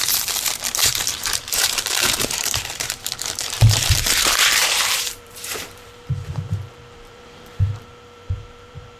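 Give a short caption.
Foil and plastic wrappers of trading-card packs being torn open and crumpled.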